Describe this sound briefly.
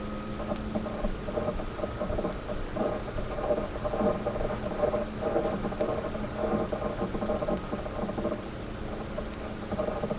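Sliced onions and curry leaves sizzling as they fry in oil in a metal pan, with a spatula stirring and scraping through them.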